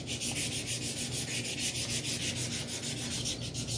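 Oiled 1000-grit sandpaper scrubbed rapidly back and forth over a steel sword pommel in quick, even strokes, several a second, rubbing off surface rust.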